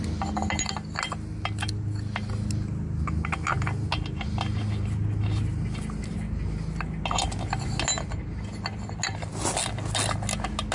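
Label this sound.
ratchet wrench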